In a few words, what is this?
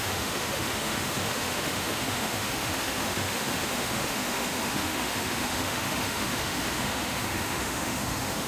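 waterfall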